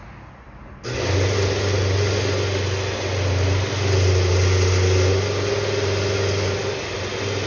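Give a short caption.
Countertop blender motor running, puréeing cooked pinto beans with chili paste.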